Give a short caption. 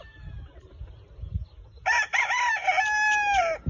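Gamefowl roosters crowing.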